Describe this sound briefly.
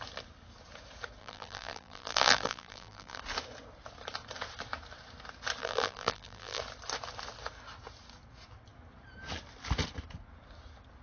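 Padded plastic mailer envelope being torn open and handled: irregular crinkling and tearing, with a few louder sharp crackles.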